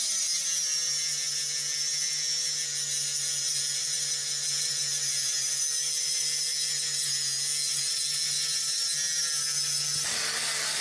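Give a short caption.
Angle grinder running steadily with a cutting disc biting into rusty steel.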